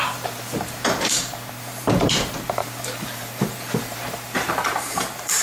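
Scattered soft knocks, rustles and clicks of someone moving quietly through a dark room past a door, with a heavier thud about one and a half seconds in and a sharp click about five seconds in, over a faint steady low hum.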